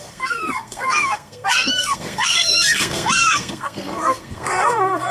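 Newborn Great Dane puppy crying: a string of high-pitched squeals, each rising then falling in pitch, about six in all.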